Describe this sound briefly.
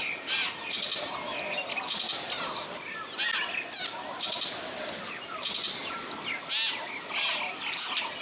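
Recorded Burmese shrike calls played as a lure: a varied, scratchy chattering run of high notes.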